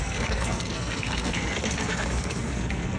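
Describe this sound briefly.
A garden hose running into a plastic storage tub already partly full of water: a steady splashing pour as the tub fills.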